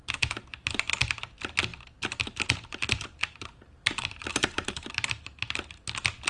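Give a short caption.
Fast typing on a Razer BlackWidow TE tenkeyless mechanical keyboard with linear Razer Yellow switches and its stock ABS keycaps, the key strokes coming in quick runs broken by brief pauses. The caps give it a slightly plastic sound.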